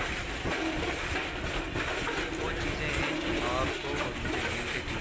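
Freight train's covered goods wagons rolling slowly past close by: a steady deep rumble with metallic clanking and rattling from the wheels and bogies on the rails.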